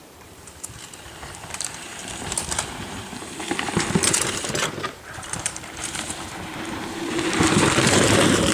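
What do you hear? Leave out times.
Mountain bike passing on a forest dirt and gravel trail.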